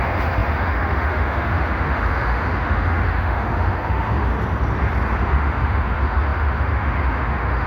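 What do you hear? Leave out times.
Loaded double-stack container well cars rolling slowly past on the rails: a steady rumble of wheels and car noise as the train slows toward a stop.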